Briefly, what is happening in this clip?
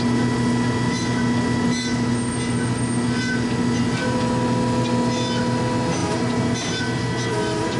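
Marvel Series 15A automatic horizontal band saw running in its automatic cycle: a steady machine hum, with scattered light ticks and clicks and a few small shifts in the hum's pitch.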